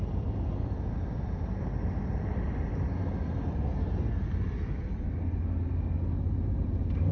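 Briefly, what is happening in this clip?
Pickup truck engine running loud under way on the highway, heard from inside the cab.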